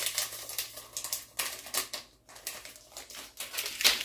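A small paper packet of vanillin sugar crinkling and rustling as it is shaken out into a plastic mixing bowl: a quick run of faint crackles, with a louder cluster about three and a half seconds in.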